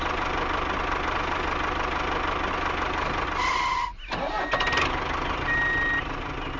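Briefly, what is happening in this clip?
Tractor engine running steadily.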